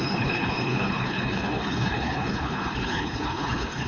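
New York City Subway train pulling out and moving away: a rumble of wheels on the rails with a steady high whine on top, slowly growing quieter as it recedes.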